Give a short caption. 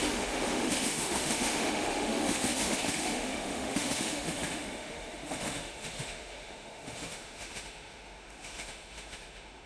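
Fast passenger train passing through a station without stopping.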